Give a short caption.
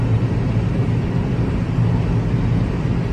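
A train of NJ Transit double-deck multilevel coaches rolling past close by, with a steady low rumble of wheels on rail.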